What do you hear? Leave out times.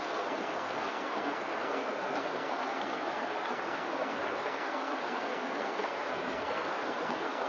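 Mountain creek flowing.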